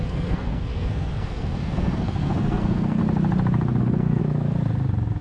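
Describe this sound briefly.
Motorcycle engine running steadily under way, with road noise.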